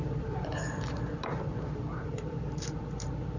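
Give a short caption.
Short, sharp handling sounds from an aerosol hairspray can.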